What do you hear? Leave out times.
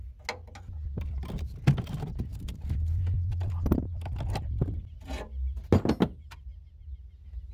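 Irregular metallic clinks and knocks from hand tools and bolts as the rear transmission mount of a VW Kombi is unbolted by hand.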